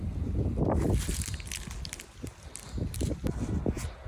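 Wind rumbling on the microphone, with scattered rustles and clicks of handling, and a brief voiced sound about a second in.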